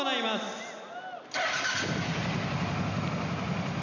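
A commentator laughs, then about a second and a half in a wrestler's entrance theme starts suddenly over the arena sound system, opening with a steady engine-like rumble.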